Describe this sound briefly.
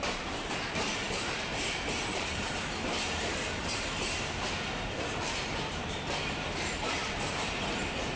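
Pakistan Railways passenger coaches of an arriving express train rolling past along the platform: a steady rumble with wheels clacking over the rail joints.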